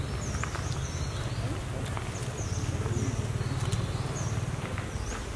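Outdoor forest ambience: a steady low rumble with short, high chirps repeating about once a second, and a few faint taps.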